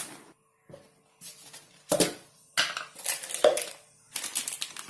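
Kitchen handling noises: scattered clicks, knocks and the rustle of a plastic spice packet as ingredients are picked up and set down, busiest near the end.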